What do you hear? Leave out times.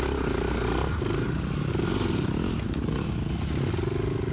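Enduro dirt bike engine running under way on a dirt trail, its note rising and falling with the throttle.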